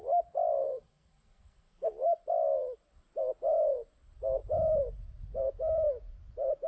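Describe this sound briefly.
Spotted dove cooing.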